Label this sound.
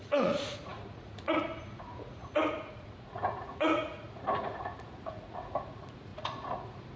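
human voice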